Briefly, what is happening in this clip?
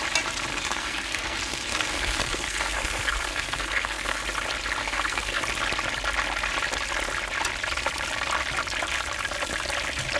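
Battered chicken pieces deep-frying in a large pot of hot oil: a steady, dense sizzle and bubbling throughout.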